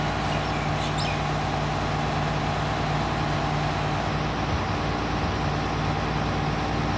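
Garbage truck's diesel engine idling steadily at the kerb, with a bird chirping briefly about a second in.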